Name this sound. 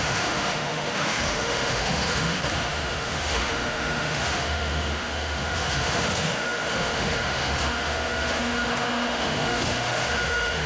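vacuum cleaner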